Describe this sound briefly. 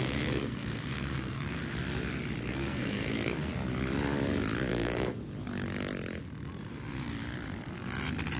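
Several motocross bikes' engines revving hard at once, their pitch rising and falling over and over as the riders work the throttle through the jumps.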